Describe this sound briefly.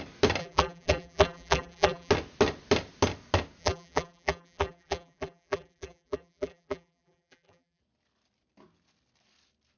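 Metal meat mallet pounding pork slices flat through plastic wrap on a wooden board.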